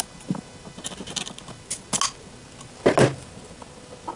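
Pliers working a spring hose clamp on a rubber fuel pipe: light clicks and handling, then two sharp metallic snaps about a second apart, the second the loudest, as the clamp is squeezed and let go.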